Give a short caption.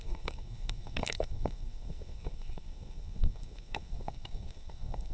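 Muffled river water gurgling and sloshing around a half-submerged camera.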